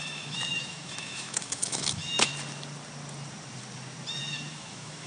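A cat scrambling down a tree trunk: a quick run of claw scratches and knocks on the bark about one and a half seconds in, ending in one sharp knock. Short chirps from a bird repeat throughout over a steady low hum.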